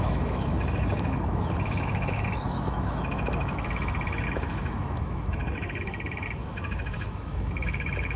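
Animal calls in a chorus of short, finely pulsed trills repeating every second or so, over a steady low rumble of city traffic.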